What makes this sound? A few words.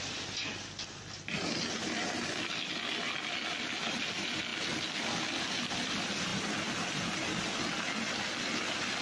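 ice chute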